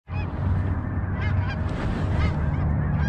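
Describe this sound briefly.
A large flock of snow geese calling overhead in a dense, overlapping chorus.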